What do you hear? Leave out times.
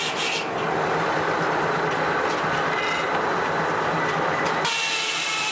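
Sawmill's large circular blade sawing through a log.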